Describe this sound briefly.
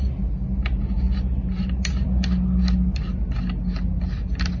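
Small metal clicks, clinks and scrapes as a flange nut is threaded onto an angle grinder spindle over a diamond cup wheel and tightened with a two-pin spanner.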